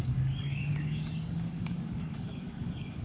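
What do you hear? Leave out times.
Small songbirds chirping and calling with short, slurred notes.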